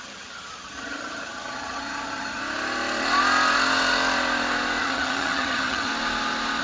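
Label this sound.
quad bike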